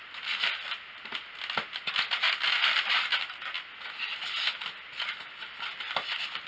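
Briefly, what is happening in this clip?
Styrofoam packing insert squeaking and crackling as a gimbal camera is worked loose from its moulded cutout.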